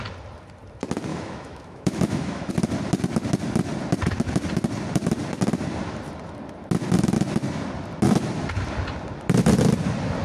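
Aerial fireworks shells bursting overhead in a rapid, dense barrage of bangs and crackles. It is quieter for the first second or two, then the bursts come thick and fast, with the heaviest bangs about two-thirds through and near the end.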